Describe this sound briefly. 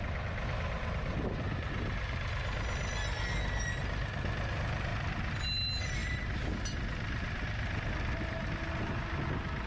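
1969 David Brown 780 Selectamatic's 2.7-litre three-cylinder diesel engine running steadily under load, pulling a two-furrow mounted plough through the ground.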